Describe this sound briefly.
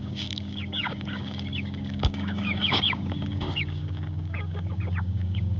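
Chickens clucking.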